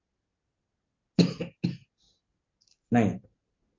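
A person coughs twice, short and sharp, about one and a half seconds in, before a single spoken word.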